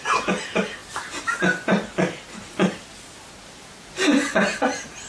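A woman laughing in short bursts, muffled into her hands as she tries to hold it in. It goes quiet for about a second past the middle, then breaks out again.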